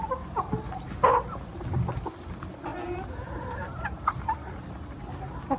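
A flock of black Australorp hens clucking quietly, with short scattered clucks throughout and the loudest one about a second in.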